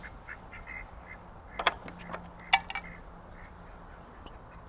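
A glass beer bottle being handled and raised for a drink: two sharp clicks a little under a second apart, about two seconds in, the second the louder.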